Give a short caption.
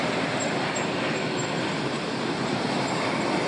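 Airbus A330's twin jet engines at takeoff thrust during the takeoff roll.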